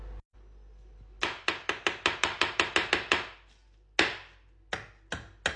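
Kitchen knife chopping basil leaves directly on a countertop: a fast run of about a dozen sharp chops, a pause and a single chop, then slower chops about three a second.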